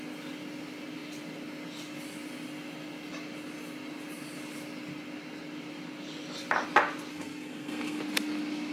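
Kitchen sounds: a steady low hum with a short clatter of dishes or utensils about seven seconds in and a lighter knock just after.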